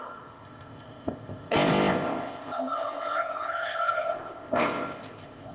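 Two loud bangs about three seconds apart, each trailing off slowly, from riot-police tear gas rounds being fired; a man shouts between them.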